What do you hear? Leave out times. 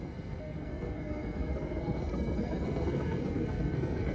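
NJ Transit commuter train passing over a street grade crossing.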